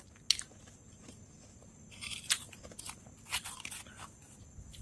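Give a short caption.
Powdery freezer frost crunching as it is scooped with a metal spoon and chewed close to the microphone.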